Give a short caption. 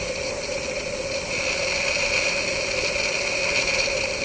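Steady evening insect chorus.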